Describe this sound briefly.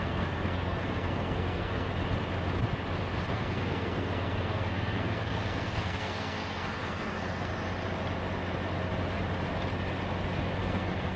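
Steady riding noise from a Honda Scoopy i scooter on the move: wind rushing over the camera's microphone, with the scooter's small single-cylinder engine humming evenly underneath.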